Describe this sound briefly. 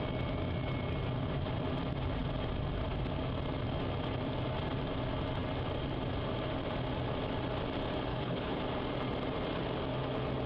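Single-engine light aircraft's propeller engine running at taxi power, heard from inside the cabin.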